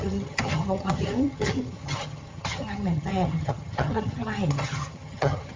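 Spatula stirring a pork and mushroom stir-fry in a non-stick wok, sizzling as it cooks, with repeated knocks of the spatula against the pan, the sharpest about five seconds in.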